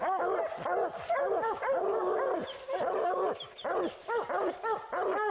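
A pack of English hounds barking and bawling rapidly over one another at the base of a tree, several dogs at once with a brief lull a little past halfway. This is tree barking, the hounds baying game held up the tree.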